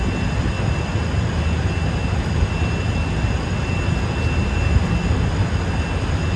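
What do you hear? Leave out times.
City street ambience: a steady low rumble of traffic, with a faint steady high whine over it.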